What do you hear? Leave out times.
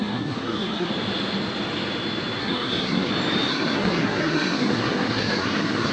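Jet engines of a Douglas DC-8 jetliner running.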